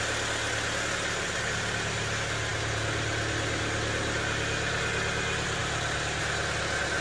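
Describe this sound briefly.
The four-cylinder diesel of a 1972 Mercedes-Benz 220 D idling steadily with its diesel clatter. Late on there is one sharp click and the engine sound drops briefly before returning.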